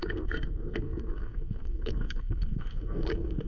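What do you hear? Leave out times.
Water sloshing and gurgling close to the microphone, with many sharp clicks and knocks scattered throughout.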